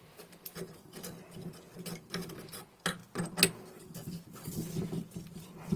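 Metal burner tube being worked into the tight-fitting burner port of a stainless steel propane melting furnace: scattered clicks, scrapes and small knocks of metal on metal, with a few sharper knocks in the middle.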